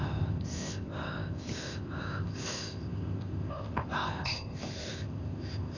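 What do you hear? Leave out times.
Short, sharp breaths drawn in and blown out through the mouth, about seven at irregular intervals: a person cooling a mouth and lips burning from very spicy instant noodles.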